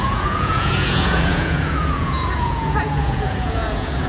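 A siren's slow wail: one long rise in pitch, then a long fall that bottoms out near the end and starts to rise again, over the low rumble of street traffic.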